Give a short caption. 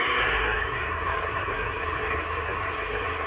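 CB radio receiving static on the 27 MHz band in upper sideband, a steady hiss from its external speaker with no clear station coming through.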